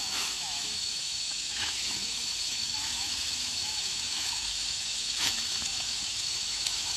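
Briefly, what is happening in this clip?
Hand sickles cutting through ripe rice stalks: brief crisp cuts and rustles at irregular intervals.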